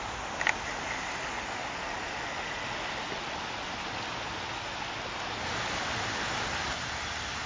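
Steady outdoor ambient noise, an even rushing wash, with a single sharp click just under half a second in; the noise grows a little louder a bit past the middle.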